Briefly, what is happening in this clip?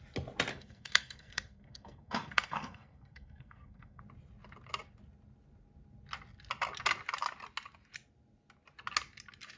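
Small plastic and die-cast toy ambulances handled in the hands, giving irregular bursts of light clicks and taps as the parts of a transforming robot ambulance toy are moved, with short quiet gaps between.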